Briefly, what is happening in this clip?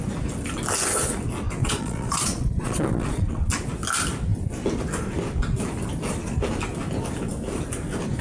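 Eating by hand: fingers mixing and scooping pakhala, rice soaked in water, in steel bowls, with chewing.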